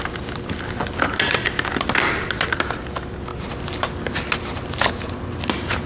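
Latex examination gloves being pulled onto the hands, crinkling and clicking. The crackle is densest about one to two and a half seconds in, followed by a few separate sharp clicks.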